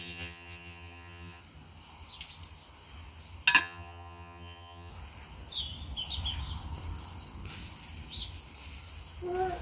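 Outdoor ambience of birds chirping now and then, over a low wind rumble. A single sharp click about three and a half seconds in is the loudest sound.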